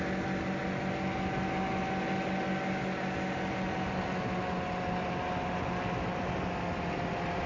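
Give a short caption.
Powered parachute engine running steadily over a steady rushing hiss.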